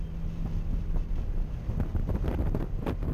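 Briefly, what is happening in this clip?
Toyota 86's flat-four engine pulling steadily under load on track, heard from inside the cabin over wind and road noise.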